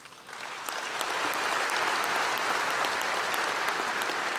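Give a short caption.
Audience applauding.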